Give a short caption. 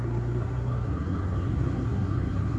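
ATV (four-wheeler) engine running under way on a rough dirt trail. The engine note shifts up and down with the throttle several times.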